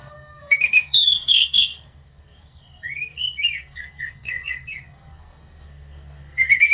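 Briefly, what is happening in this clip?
Orange-headed thrush singing.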